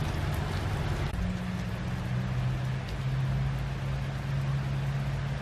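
Heavy rain falling steadily on a wet road and tracks. About one and a half seconds in, a low, steady engine hum comes in under it.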